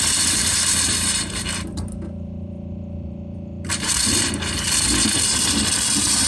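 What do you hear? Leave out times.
Water and air spluttering and hissing out of a camper van's hot tap as air is purged from a newly fitted calorifier hot-water system, with the 12 V pressure pump humming underneath.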